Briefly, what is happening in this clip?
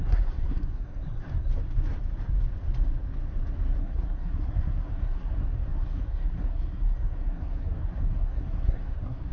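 Motorhome engine and road rumble heard from inside the cab as the van drives slowly onto a ferry's vehicle deck.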